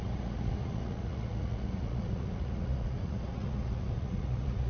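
Air-cooled flat-four engine of a Volkswagen T2 bus running steadily under way, a constant low drone mixed with road noise; its valves have just been adjusted.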